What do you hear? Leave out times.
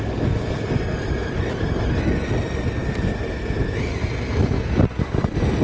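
Motorcycle riding at steady speed, with wind rushing over the microphone and the engine running underneath.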